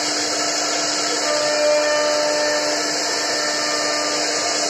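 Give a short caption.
CNC wood router's spindle running as its bit carves a relief pattern into a wooden board.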